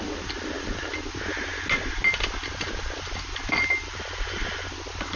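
A socket on a hand-turned extension bar slackening cylinder head bolts, giving a few light metal clinks with a short ring.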